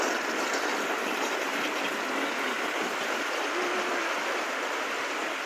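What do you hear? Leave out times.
Many jets of an outdoor fountain splashing steadily into the fountain basin, giving a loud, even rush of falling water.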